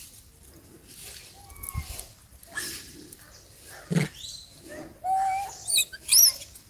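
Long-tailed macaques making scattered short squeaks and soft calls. There is a knock about three and a half seconds in, then a longer call and two sharp high chirps in quick succession, the loudest sounds.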